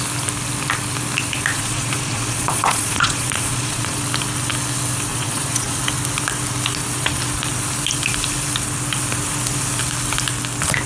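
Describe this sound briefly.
Jalebi batter deep-frying in hot oil: a steady sizzle with frequent sharp pops and crackles. A faint steady hum runs beneath.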